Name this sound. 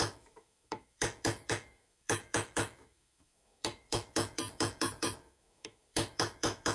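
hammer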